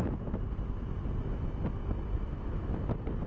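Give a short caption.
Bajaj Dominar 400's single-cylinder engine pulling hard at highway speed, heard from the rider's seat under heavy wind rush on the microphone.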